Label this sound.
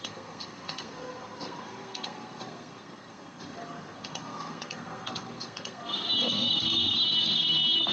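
computer mouse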